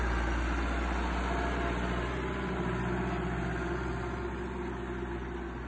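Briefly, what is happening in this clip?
Ford 5880 tractor's diesel engine working steadily under load as it pulls a tine cultivator through the soil. It starts faint, grows steadily louder as the tractor comes close.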